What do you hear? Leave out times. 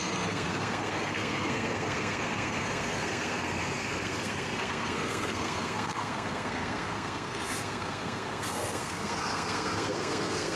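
Heavy truck's diesel engine running close by as the truck creeps forward.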